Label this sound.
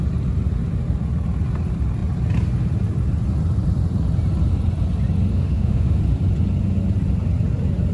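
motorcycle engine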